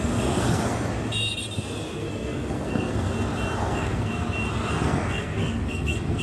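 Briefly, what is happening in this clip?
Steady rumble of a train running across a long bridge, heard at an open coach window.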